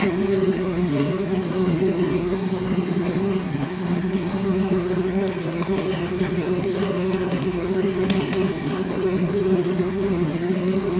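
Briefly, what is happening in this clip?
A steady mechanical hum with one strong held tone, unchanging throughout.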